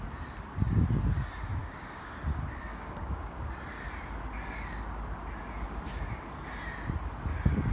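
Gusts of wind rumbling on the microphone at an open station platform, strongest about a second in and again near the end. Between the gusts a bird caws a few times in the background.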